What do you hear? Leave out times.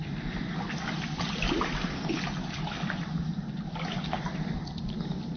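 Shallow water trickling and lapping against a small boat's hull, with light irregular splashes.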